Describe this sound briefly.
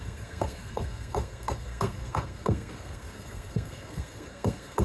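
Short hatchet chopping into a wooden cup blank held against a stump block.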